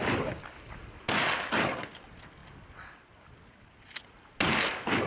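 Shotgun fired twice, about three seconds apart, each loud blast followed half a second later by a quieter report.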